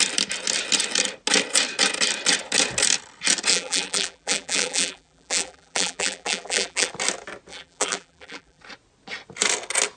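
Canadian nickels clicking and clinking against each other and the tabletop as a roll is spread out and flipped through by hand. The sharp clicks come in a rapid, irregular run that thins out near the end.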